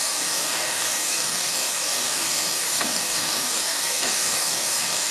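Steady hiss of steam from an LNER J27 0-6-0 steam locomotive standing in steam, with a couple of faint light clicks about two and a half and three and a half seconds in.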